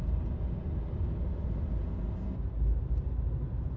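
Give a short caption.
A classic Mercedes-Benz saloon driving along a road: a steady low rumble of engine and road noise. The sound changes abruptly several times where different takes are cut together.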